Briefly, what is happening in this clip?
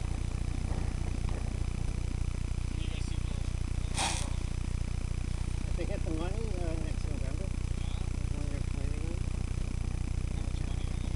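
A steady low rumble throughout.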